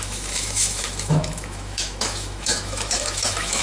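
Wire balloon whisk stirring a thick egg, sugar and flour mixture for pastry cream in a stainless steel pot, with scattered light clicks of the whisk against the pot, more frequent near the end.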